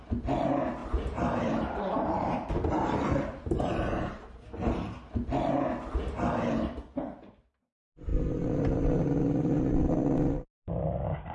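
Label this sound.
dog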